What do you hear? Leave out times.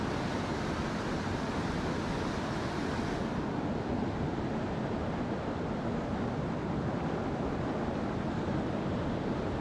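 Whitewater rapids of a fast mountain river rushing in a steady, unbroken noise.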